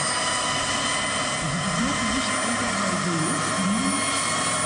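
Large-scale radio-controlled model Eurocopter EC135 helicopter running on the ground with its main rotor turning: a steady, even whine of several high held tones over a constant rush.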